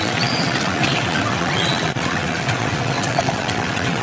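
Steady ambient noise of a large airport terminal concourse, with a low rumble and a few faint, short high chirps.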